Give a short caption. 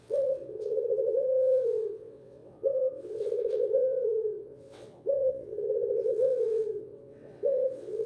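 Ringneck dove (puter) cooing: the deep 'kuk-geru' call repeated over and over, each wavering, falling coo following the last after a short gap.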